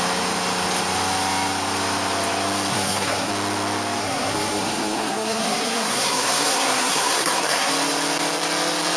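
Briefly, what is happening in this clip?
Race car engine running hard at high revs, heard from inside its stripped cabin under a steady rush of road and wind noise. Its pitch rises and falls as the car accelerates and slows.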